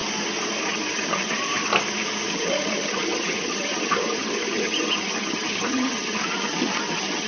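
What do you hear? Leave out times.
Kitchen faucet running a thin stream into a shallow pool in a stainless steel sink: a steady splashing hiss, with a few brief clicks and splashes as two ducklings move about in the water.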